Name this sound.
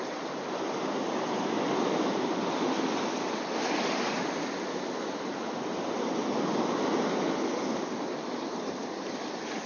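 sea waves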